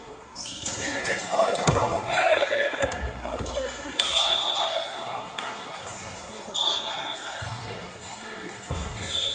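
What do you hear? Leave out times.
Indoor volleyball play: players' voices calling out in a reverberant gym, with the ball hitting hands and floor at intervals.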